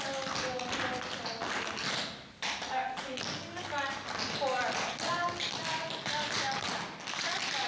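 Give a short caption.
Tap shoes striking a wooden studio floor: quick, irregular taps from several dancers stepping through heel-toe tap steps, with a voice talking over them.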